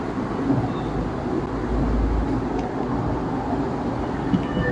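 A steady low rumbling noise that swells up just before and holds throughout, with a few faint short squeaks of a marker writing on a whiteboard.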